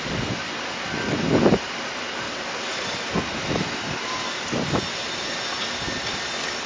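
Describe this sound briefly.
Steady outdoor background noise with a few short, faint voices.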